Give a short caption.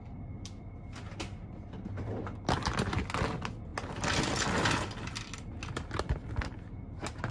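Dried baby sardines (gomame) poured from a plastic bag into a dry frying pan: the bag crinkling and the small stiff fish clattering onto the pan.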